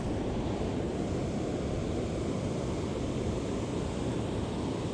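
Steady rushing of water pouring through a dam spillway into the river, an even roar with no breaks.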